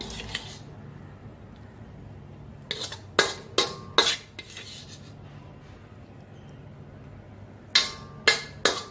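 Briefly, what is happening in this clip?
Metal slotted spoon knocking and scraping against a metal wok as cooked food is scooped out.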